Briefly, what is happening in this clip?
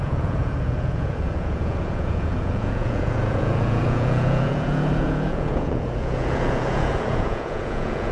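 Kawasaki Versys 650 parallel-twin engine running at road speed under wind noise on the microphone. Late on, the engine note climbs as the bike accelerates.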